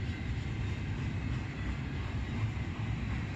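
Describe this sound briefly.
Double-stack intermodal train's well cars rolling past close by: a steady rumble of steel wheels on the rails with a continuous clatter of clicks.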